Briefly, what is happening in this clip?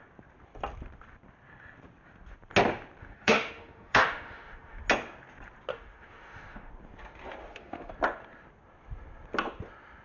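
Sharp metal knocks and clanks from work on the truck's front brake and hub, about ten at irregular intervals.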